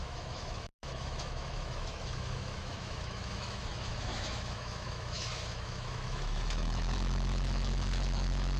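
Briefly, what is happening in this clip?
Semi-truck diesel engine running in street traffic.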